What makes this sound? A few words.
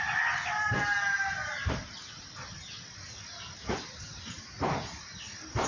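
rooster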